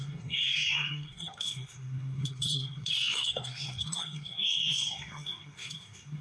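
Short high-pitched squeaks from a pet otter play-fighting with a kitten, one every couple of seconds, with light scuffling clicks. A steady low hum runs underneath.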